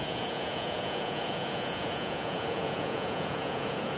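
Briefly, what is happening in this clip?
E5 series Shinkansen train pulling into the station and slowing along the platform. Its rushing running noise is steady, and a motor whine falls slowly in pitch as it brakes.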